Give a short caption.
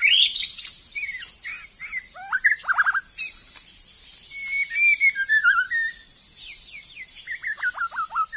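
White-rumped shama singing.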